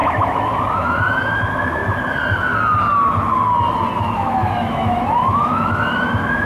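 Fire engine siren on an emergency run, in a slow wail: it rises, falls over about three seconds, and rises again, after a brief fast warble at the start. Under it is a low vehicle rumble.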